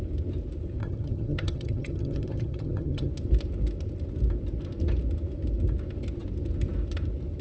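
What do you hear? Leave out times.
Wood fire burning in a fireplace: a steady low rumble of flames with irregular crackles and pops from the burning logs, a few of them sharper and louder.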